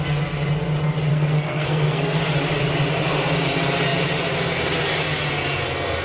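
A pack of 125cc two-stroke racing kart engines running steadily together as the grid rolls round before the start, a constant drone that grows a little louder about a second in.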